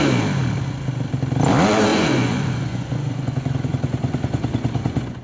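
2012 Yamaha YZ 250 F four-stroke single-cylinder engine running through a LeoVince X3 stainless/titanium full exhaust system, blipped twice: one rev at the start and another about one and a half seconds in, each falling back. It then idles with an even pulse until the sound fades out near the end.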